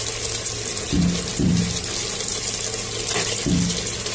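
Peeled potato chunks dropped one at a time into a pot of thick, sizzling mutton curry, landing with three soft thumps, with a sharp metal click between the last two.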